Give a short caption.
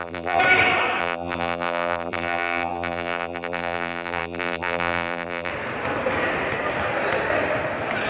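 Live basketball game in a large echoing sports hall: the ball bouncing on the court, sneakers squeaking briefly now and then, and players calling out to each other.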